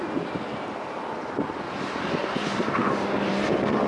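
Nissan Skyline's engine running as the car approaches and comes through the corner, growing louder from about halfway through, with wind noise on the microphone.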